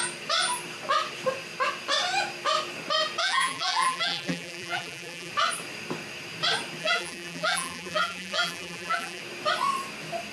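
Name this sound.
puppy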